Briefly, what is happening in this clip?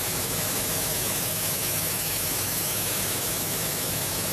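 Iwata Supernova LS400 spray gun hissing steadily as compressed air atomises clear coat onto a car panel.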